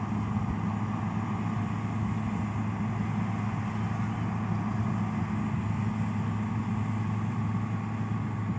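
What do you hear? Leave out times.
Heavy diesel engines of a Cat D7R crawler bulldozer and a dump truck running at a steady speed.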